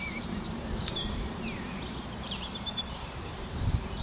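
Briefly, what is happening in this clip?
Small songbirds chirping and whistling in short, quick notes over a low, steady rumble.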